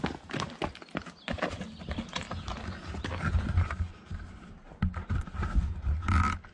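Footsteps on a rocky, gravelly trail: irregular crunches and clacks of shoes on stones and loose grit, with a louder scuff about six seconds in.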